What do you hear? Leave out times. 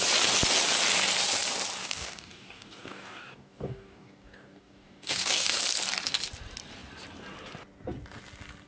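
A car tyre rolling onto a box of wafer sticks and crushing it.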